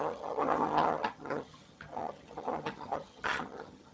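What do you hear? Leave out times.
Irregular knocks, clicks and rustles of hand tools being picked up and handled over a wooden workbench: tweezers and a soldering iron being brought to a small circuit board.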